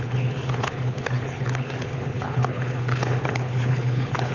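Irregular light taps of hands and trainers on a wooden sports-hall floor as several people work through plank exercises, over a steady low hum.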